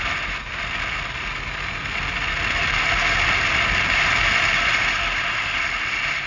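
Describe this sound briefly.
Wind rushing over a helmet-mounted camera on a moving BMW motorcycle, with the engine running underneath. The rush swells and eases several times.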